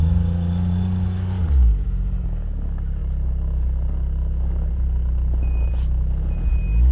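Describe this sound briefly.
BRP Ski-Doo Grand Touring 1200 snowmobile's three-cylinder four-stroke engine running and revving up and back down several times as the sled is manoeuvred in deep snow.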